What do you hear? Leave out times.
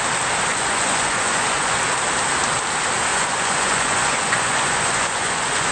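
Heavy rain falling steadily: a dense, even hiss of drops with no breaks.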